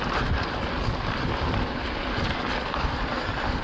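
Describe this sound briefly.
Wind rushing over the microphone of an on-board camera on a mountain bike being ridden at race pace, a steady rushing noise with low rumble and small rattles from the trail.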